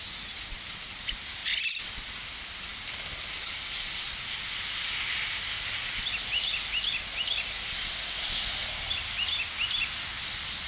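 Small songbirds chirping in runs of quick short notes, about halfway through and again near the end, over a faint steady hiss. A single brief, louder burst comes about one and a half seconds in.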